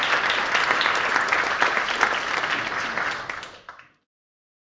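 Audience applauding, many hands clapping, fading and then cutting off to silence about four seconds in.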